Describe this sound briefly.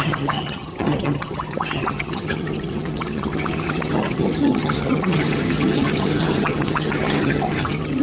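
Liquid bubbling and dripping in glass laboratory apparatus: a continual scatter of small drips and gurgles over a steady low hum.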